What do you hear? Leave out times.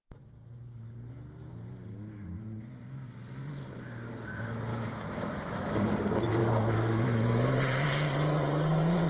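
Cross-country rally cars at speed on a dirt track, one after another: an engine note rises and falls as the first car goes by.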